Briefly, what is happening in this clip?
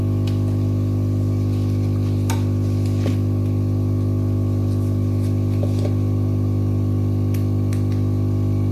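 A steady low hum runs throughout, with faint scattered clicks and taps as the circuit board and plastic phone housing are handled and pressed together.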